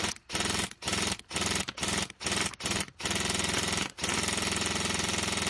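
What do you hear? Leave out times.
G&G Cobalt Kinetics airsoft electric rifle firing full-auto: a rapid mechanical rattle in one long sustained burst.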